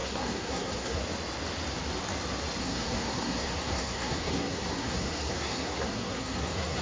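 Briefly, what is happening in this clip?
Steady running noise of model trains on a large model railway layout, mixed with the hall's background hum.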